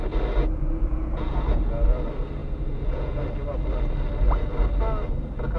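Steady low rumble of a car driving, heard from inside the cabin, with faint voices in the background.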